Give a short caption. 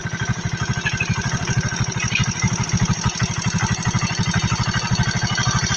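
A small engine idling steadily, a fast, even putter that runs on without change, with a couple of faint clicks.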